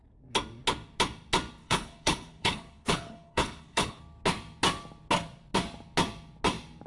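A hammer striking the metal of a car's front wheel hub and steering knuckle. There are about twenty steady blows, roughly three a second, each with a short metallic ring.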